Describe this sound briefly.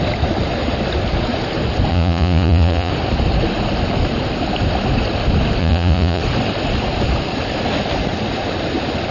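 Steady rush of creek water running over rocks.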